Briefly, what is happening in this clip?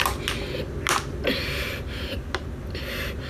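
Thin plastic water bottle crinkling and crackling as the air is sucked out of it and it collapses.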